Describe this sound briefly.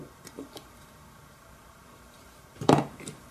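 Handling of hard plastic detector parts and a circuit board on a work surface.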